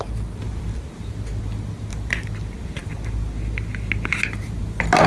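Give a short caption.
Small plastic containers handled by hand: faint ticks and rustling.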